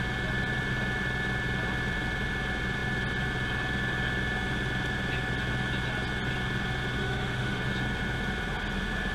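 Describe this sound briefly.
Steady in-cabin drone of a Eurocopter EC120 Colibri helicopter in flight, with its Turbomeca Arrius 2F turboshaft and rotors running evenly and a steady high whine over the low hum.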